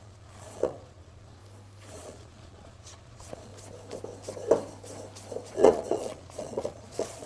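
Spatula folding almond powder and icing sugar into meringue in a stainless steel bowl for a dacquoise batter: soft, irregular scrapes and taps against the bowl, more frequent in the second half.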